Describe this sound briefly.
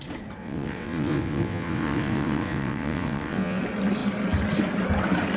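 Tap water running and splashing into a plastic bowl in a stainless steel sink as fresh greens are rinsed and rubbed by hand.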